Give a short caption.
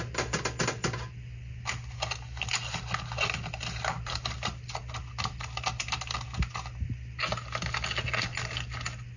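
Long fingernails tapping and scratching quickly on hard surfaces: a black plastic box and caddy, the creamer cups in it, and a foil coffee packet. The result is a dense patter of clicks with a few short pauses, over a steady low hum.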